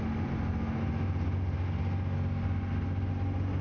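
Boat engine running steadily at sea, a low even drone.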